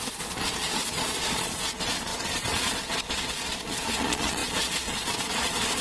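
Hand-held Standard Fireworks stick firework burning, giving a steady hiss of spraying sparks with dense crackling throughout.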